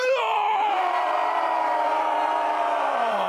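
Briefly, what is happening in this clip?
A person's long, drawn-out yell.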